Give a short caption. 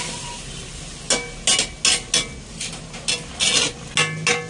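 Metal spatula stirring chicken liver and gizzard simmering in broth in a metal wok: irregular scrapes and clinks of metal on metal over a gentle sizzle.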